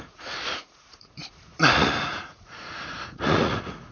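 A man breathing close to the microphone: three loud breaths about a second and a half apart, the middle one the loudest.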